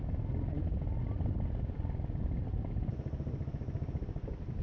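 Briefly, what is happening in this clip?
A motor vehicle engine running steadily on the move over a rough off-road track.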